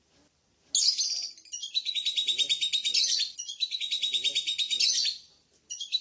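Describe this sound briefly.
Blue-crowned hanging parrot (serindit) calling: bursts of rapid, high, thin chattering notes.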